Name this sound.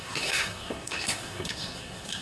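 cutlery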